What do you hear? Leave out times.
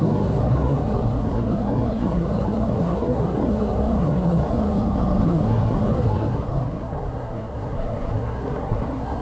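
Mercedes-Benz Citaro G articulated city bus's diesel engine idling steadily while the bus stands still.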